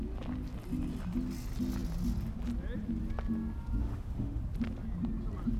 cologne, stadtgarten, gitarrenspiel auf wiese - cologne, stadtgarten, gitarrenspiel auf wiese
gitarrenspiel auf wiese im park nord ost, stereofeldaufnahmen im september 07 nachmittags
project: klang raum garten/ sound in public spaces - in & outdoor nearfield recordings